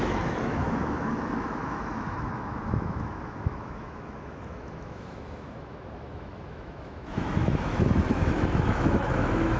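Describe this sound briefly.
Road traffic noise with wind buffeting the microphone.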